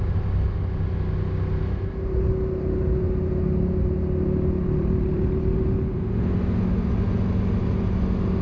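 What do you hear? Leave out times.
Motorcycle engine running at road speed with wind and road noise, heard from a camera mounted on the bike.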